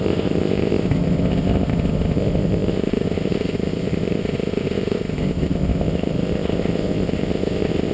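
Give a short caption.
Dirt bike engine running hard on a trail ride, its pitch climbing and dropping again and again as the throttle opens and closes.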